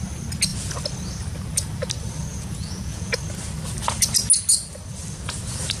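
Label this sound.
monkey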